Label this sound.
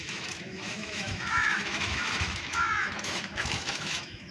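crow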